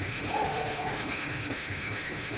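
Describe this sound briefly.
A steel plane blade forged from truck leaf spring is honed with quick back-and-forth strokes on a diamond sharpening plate: a steady rhythmic scraping rasp.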